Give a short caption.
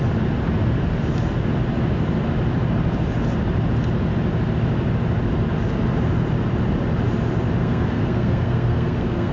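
Steady road and engine noise inside a car cruising at highway speed: tyre roar with a low, even engine hum.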